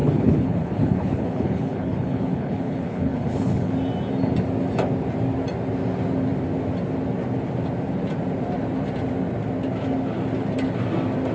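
An engine running steadily, a constant low drone with a fixed pitch, with a few light clicks or knocks about 3.3, 5 and 11 seconds in.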